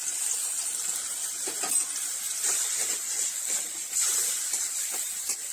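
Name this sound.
frying paste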